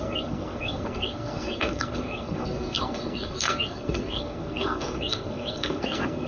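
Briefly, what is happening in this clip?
Close-up eating by hand: wet mixing of rice in curry gravy and chewing, with many short clicks and chirps, which sound like small birds chirping in the background.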